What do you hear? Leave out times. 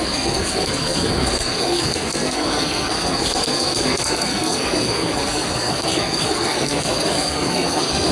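Steady rain hiss with scattered small drip ticks, under a continuous high-pitched insect drone.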